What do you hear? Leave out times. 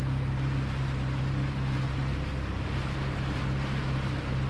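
Motorboat engine running steadily under way, with water rushing along the hull.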